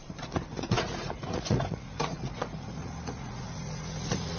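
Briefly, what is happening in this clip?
Screwdriver and hands working on the plastic casing of an Epson L360 printer: scattered small clicks and knocks.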